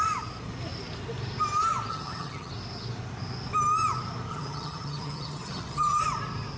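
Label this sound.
koel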